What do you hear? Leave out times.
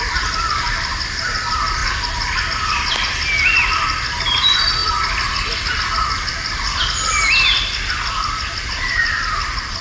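Forest birdsong from several birds at once: runs of short repeated notes and quick falling whistles, over a steady high-pitched buzz.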